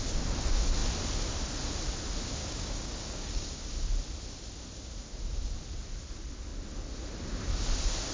Field ambience 01
Open plough field , wind and noise of dry grass.